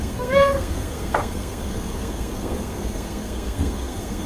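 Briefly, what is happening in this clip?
A steady low room hum with a few brief pitched vocal calls.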